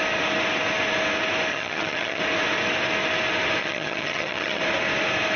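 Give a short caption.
Steady whine and rushing hiss of turbine-driven aircraft power equipment running without change, with several fixed high tones over the noise.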